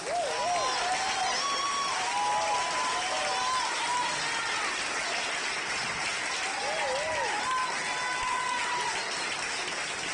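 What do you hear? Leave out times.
Audience applauding, steady and sustained, with voices calling out over it.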